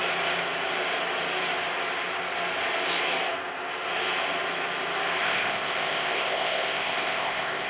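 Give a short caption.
Oil-finished wooden handle being polished against a spinning buffing wheel on a lathe.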